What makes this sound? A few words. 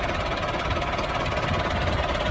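tractor engine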